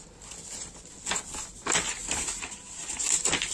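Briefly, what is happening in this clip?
Paper planner pages rustling and brushing under a hand, with small taps and crinkles.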